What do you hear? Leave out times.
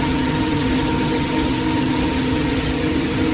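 Electric 4,800 CFM centrifugal fan of a pneumatic coffee conveyor running steadily, with a loud rush of air and a steady hum and whine over it, while conveying green coffee beans through the pipe.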